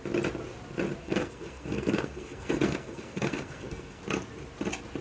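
Fabric scissors snipping through wax-print cotton fabric, a run of short cuts about one every half second to second.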